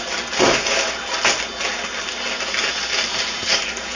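Handling noises at a kitchen counter: a sharp knock about half a second in, a smaller one about a second later, then light rustling and clicking.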